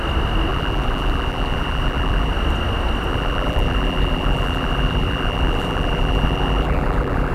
Austin, N Bluff Dr, Insects
USA, Texas, Austin, Road traffic, Insect, Night, Binaural
TX, USA